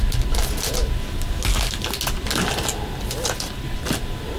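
Irregular light clicks and crinkling rustles of objects being handled, with one sharper click about one and a half seconds in.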